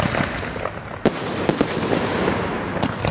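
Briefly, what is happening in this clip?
A 25-shot firework cake of 2-inch peony shells with glitter centres firing in sequence.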